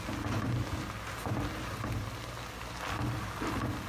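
Ground beef with onion and garlic sizzling in a nonstick pot, with a wooden spatula stirring and scraping through it in repeated strokes about every half second.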